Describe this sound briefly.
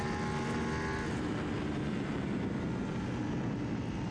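Ducati Panigale 1299S's L-twin engine through a full Akrapovic titanium exhaust, riding at speed: the engine note climbs and drops again and again as the bike accelerates and shifts through the gears, over a steady rush of wind.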